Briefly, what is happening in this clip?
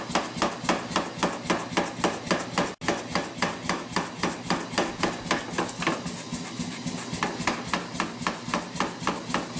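Power hammer pounding a red-hot 3/4-inch steel bar through a jig to draw out tong reins.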